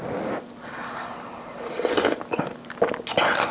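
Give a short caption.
Close-miked eating: a person biting into fried Spam and chewing, with many irregular short crunches and mouth clicks.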